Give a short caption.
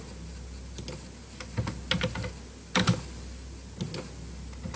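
Typing on a computer keyboard: a few short bursts of keystrokes with pauses between them.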